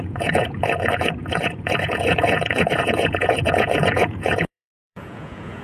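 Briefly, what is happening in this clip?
Water spraying and gurgling hard from a strongly leaking joint in a buried blue PVC water pipe, close to the microphone.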